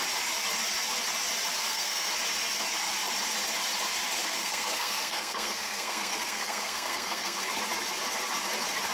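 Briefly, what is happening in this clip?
Large vertical band saw cutting lengthwise through a thick log: a steady hissing rasp of the blade in the wood over the machine's running noise.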